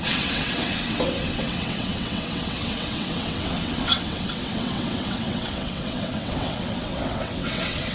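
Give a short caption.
Vegetables stir-frying in a steel wok: a metal ladle clanks and scrapes against the wok many times over a steady sizzle. The sizzle swells louder several times, most strongly late on.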